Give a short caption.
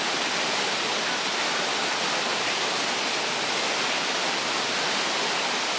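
Waterfall and river water rushing in a steady, even roar of falling water that does not change.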